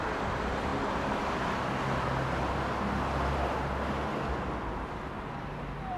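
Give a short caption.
City street traffic.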